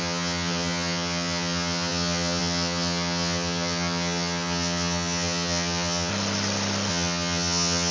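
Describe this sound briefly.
Cummins diesel engine of a GE 80-ton center-cab switcher locomotive running hard at a steady high throttle, a loud unbroken drone at close range to its exhaust stack. It is the only one of the locomotive's two engines still working, the other having failed, so it carries the whole train.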